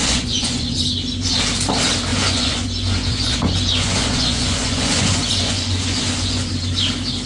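Birds chirping in many short calls over a steady low hum, with a few faint clicks.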